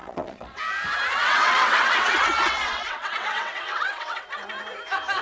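Many voices laughing and shrieking together, loudest between about one and three seconds in.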